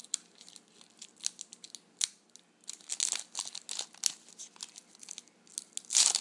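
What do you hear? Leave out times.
Foil wrapper of a trading-card pack being torn open and crinkled.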